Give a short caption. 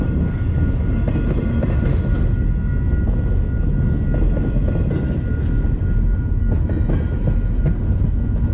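Double-stack intermodal freight train's container well cars rolling past: a steady rumble of steel wheels on rail, with scattered clacks as the wheels cross rail joints.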